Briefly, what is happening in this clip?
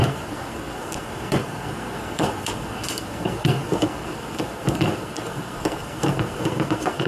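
Small plastic and metal parts of a camcorder tape mechanism clicking and tapping as it is taken apart by hand with a screwdriver.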